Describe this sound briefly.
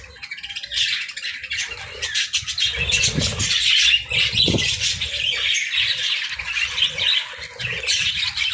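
A flock of budgerigars chattering and warbling together in a dense, unbroken twitter while they feed, with low thumps now and then.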